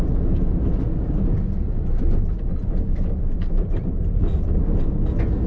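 Diesel recovery truck driving, heard from inside the cab: a steady low engine and road rumble with scattered light clicks and rattles.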